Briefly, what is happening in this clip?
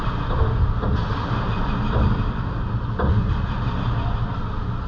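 Outdoor city ambience heard through a window: a steady rushing noise over a low rumble, with a few faint knocks scattered through it.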